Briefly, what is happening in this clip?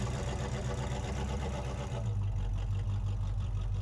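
1979 Camaro's small-block Chevy 350 V8 with headers and true dual exhaust running at idle, revved briefly a few times.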